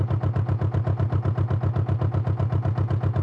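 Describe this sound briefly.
Canal narrowboat's inboard diesel engine heard on board, running steadily with a deep, even chugging beat.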